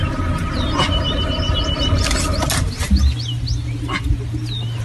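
Wild birds chirping in short, scattered calls, with a few sharp clicks and a low steady hum that sets in just after halfway.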